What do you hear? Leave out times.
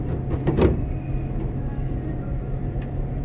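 Scattered knocks and clunks of a checkout conveyor belt and its motor roller being lifted and maneuvered out of their slots, over a steady low hum.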